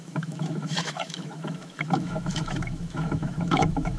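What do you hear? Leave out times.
Water lapping and splashing irregularly against the hull of a small wooden outrigger boat.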